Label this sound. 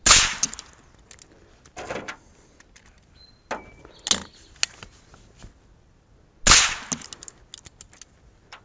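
rifle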